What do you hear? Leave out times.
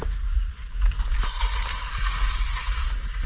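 Wind buffeting the body-mounted camera's microphone with a steady low rumble, over skis hissing and scraping through snow in swells with each turn.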